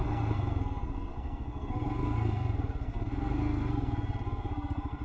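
Royal Enfield Himalayan's single-cylinder engine running at low speed as the motorcycle rolls onto gravel, tyres crunching over loose stones. Its firing pulses slow and become distinct near the end as it drops toward idle.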